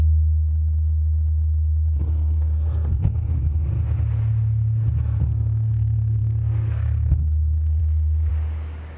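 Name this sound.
rumble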